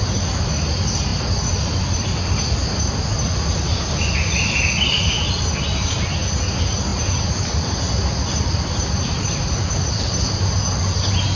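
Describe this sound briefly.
Steady outdoor insect chorus, a continuous high-pitched drone of several unbroken tones, over a low steady rumble.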